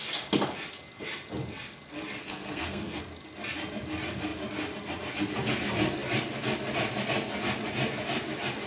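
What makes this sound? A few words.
hand saw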